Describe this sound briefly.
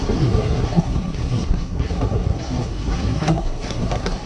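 Wind buffeting the microphone and water rushing and splashing past the hulls of a racing catamaran sailing fast under spinnaker: a steady, heavy rumble.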